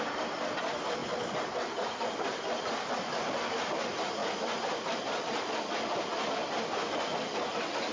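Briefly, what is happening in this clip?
Ffestiniog Railway narrow-gauge train running along the line: a steady, unbroken noise of the carriages and wheels on the rails.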